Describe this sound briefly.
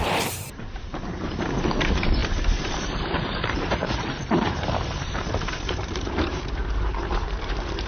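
Mountain bike descending a dry dirt and rock trail: tyres crunching and rolling over dirt and stones, the bike rattling over bumps.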